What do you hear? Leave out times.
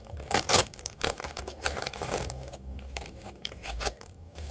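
Scissors snipping open a foil blind-bag packet.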